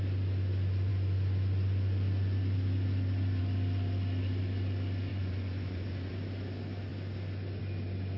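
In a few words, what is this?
combine harvester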